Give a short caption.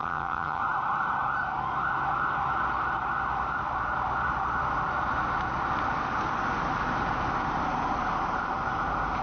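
Fire truck siren sounding on an emergency run: a slow wail rising and falling several times, with overlapping sweeps.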